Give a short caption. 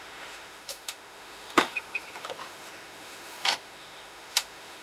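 Irregular sharp clicks and knocks, a dozen or so spread unevenly.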